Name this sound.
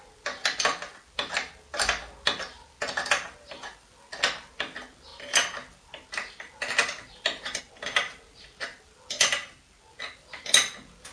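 metal clinking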